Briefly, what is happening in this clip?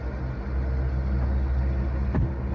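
A first-generation Honda CR-V driving slowly toward and past: steady engine hum and tyre noise on asphalt, growing louder as it nears.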